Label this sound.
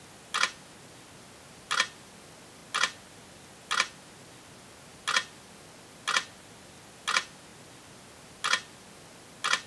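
ticking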